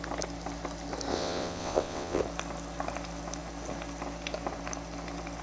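Fugu karaage deep-frying in hot oil in a small lidded electric deep fryer: a soft, continuous bubbling with many small scattered crackles over a steady low hum.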